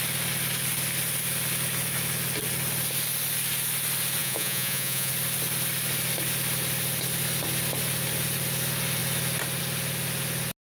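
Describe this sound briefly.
Sliced Chinese sausage and garlic frying in oil in a wok, sizzling, with the short clicks and scrapes of a spatula stirring.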